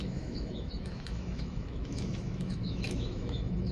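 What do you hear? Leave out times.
Outdoor background of scattered short bird chirps over a steady low rumble.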